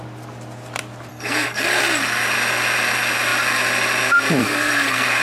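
Electric drill starts about two seconds in and runs steadily, spinning a homemade jig that turns an engine valve against its seat in lapping compound. A few light clicks come before it, and there is one sharp knock a little past four seconds.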